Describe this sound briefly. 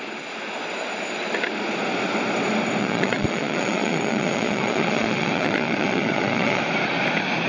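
Kawasaki Jetfoil high-speed ferry's gas turbines and water jets running, a faint high whine over rushing water.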